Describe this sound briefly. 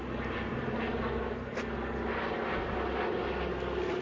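Fixed-wing aircraft engines running steadily.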